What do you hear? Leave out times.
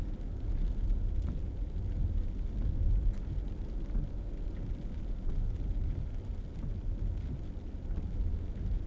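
Steady low rumble of road and engine noise inside a vehicle cruising at about 40 mph.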